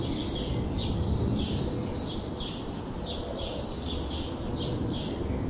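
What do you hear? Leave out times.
Songbirds chirping and calling continuously.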